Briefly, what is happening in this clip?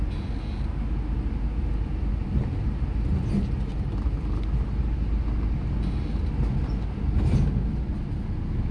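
Songthaew pickup truck driving along a road, heard from on board: a steady low rumble of engine and tyres, with short rattles now and then.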